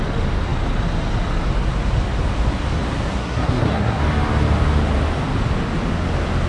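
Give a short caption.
City street traffic: cars moving along the road, a steady rumble of engines and tyres.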